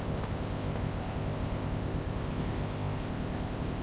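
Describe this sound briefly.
Steady rushing of water pouring over a dam spillway weir and racing past the rocks, with wind buffeting the microphone.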